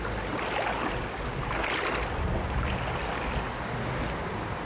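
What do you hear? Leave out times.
Steady outdoor noise of wind on the microphone and moving water.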